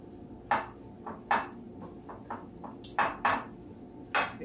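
Dishes and utensils clinking and knocking in a kitchen: about ten short, irregular clinks and taps.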